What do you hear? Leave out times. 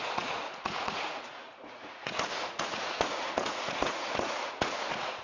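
Revolver fired in rapid strings of shots, each crack ringing out with a short echo.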